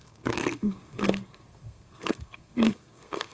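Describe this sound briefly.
Mouth-close crunching of a kettle-cooked beet chip.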